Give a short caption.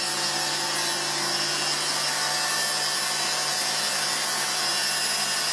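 Electric stand mixer running steadily at high speed, its wire whisk beating egg whites into glossy meringue in a glass bowl.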